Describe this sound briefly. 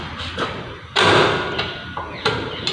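Small metallic clicks and knocks as rockers and rocker springs are worked onto the rocker shaft of a cylinder head with a screwdriver.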